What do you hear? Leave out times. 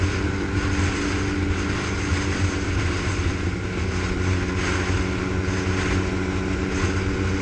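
Motorcycle engine running steadily at cruising speed, heard from a camera mounted on the bike, with wind rushing over the microphone.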